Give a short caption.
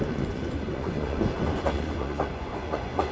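A moving train running along the track.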